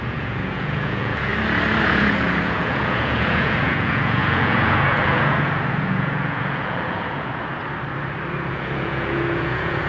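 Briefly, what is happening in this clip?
Road vehicles passing by, their engine noise swelling and fading several times.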